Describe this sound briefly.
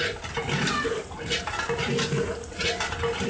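A long metal ladle stirring a thick curry gravy in a large aluminium pot. It scrapes and clinks against the pot's sides in quick irregular strokes, with liquid sloshing. A steady hum runs underneath.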